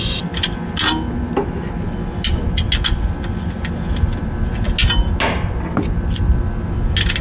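Nitrogen hissing out through the purge hose stops about half a second in, with no oil coming out. Then come scattered light clicks and metallic taps as the brass refrigerant hose fitting and service valve on the compressor are handled.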